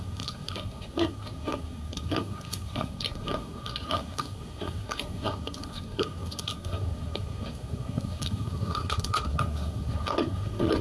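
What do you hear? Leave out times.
Slate chips being bitten and chewed close to the mouth.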